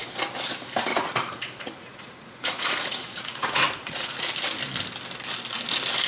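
Packaging and small items being handled during unboxing: irregular clicks, taps and rustling of plastic and cardboard, with one sharper click about four seconds in.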